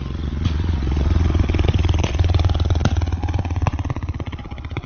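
Small motorcycle engine running with a fast, even putter as the bike passes close by and pulls away, picking up speed. It is loudest about two seconds in and then fades, with a couple of sharp clicks near the middle.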